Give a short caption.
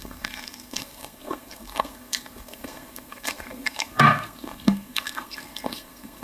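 Close-miked wet chewing and mouth clicks of a person eating soft fufu with egusi soup by hand.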